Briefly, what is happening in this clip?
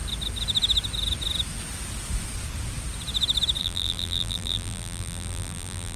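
Crickets chirping.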